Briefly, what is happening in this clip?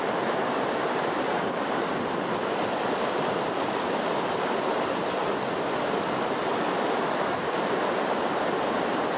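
Waterfall's water rushing steadily, an even hiss-like noise with no breaks.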